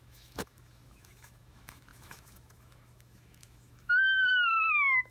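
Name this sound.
cry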